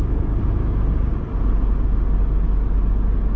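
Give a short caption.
Steady low rumble of a car idling while stopped, heard from inside the cabin.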